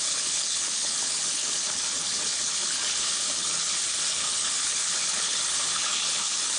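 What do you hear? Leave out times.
Dry-battered fish fillets deep-frying in a pot of hot oil.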